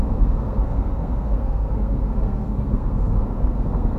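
Steady low rumble inside a moving car's cabin: engine and tyres on a wet road.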